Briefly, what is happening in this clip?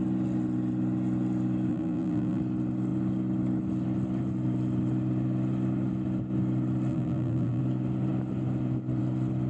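New Holland 8060 combine harvester's diesel engine running loud and steady under load while harvesting rice, an even drone with a strong exhaust note that holds the same pitch throughout.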